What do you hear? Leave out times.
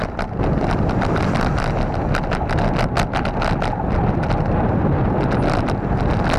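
Wind rushing over the microphone of a camera riding on a moving bicycle, with frequent irregular rattling clicks from the bike and its camera mount jolting over the road.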